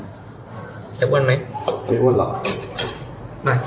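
Steel knife and fork scraping and clinking against a ceramic plate while cutting through a crisp croissant, with one sharper clink about two-thirds of the way through.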